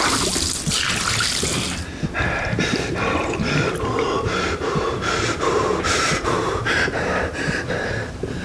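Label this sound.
water tap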